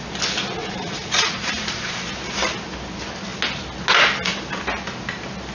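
Construction paper rustling and scraping as glued pieces are overlapped and pressed down by hand on a table. It comes as a few short scrapes, the loudest about three and a half seconds in.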